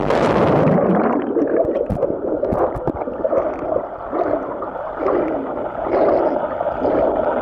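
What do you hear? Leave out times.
Swimming-pool water heard through a submerged camera.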